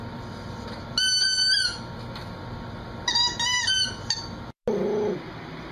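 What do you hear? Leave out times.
Squeaky dog toy squeaked in four bursts of quick, high-pitched squeaks, a few squeaks to each burst.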